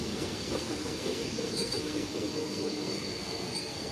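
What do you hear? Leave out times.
Six-car ER9M electric multiple unit drawing into the platform.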